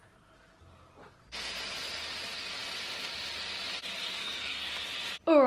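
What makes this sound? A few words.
sparkler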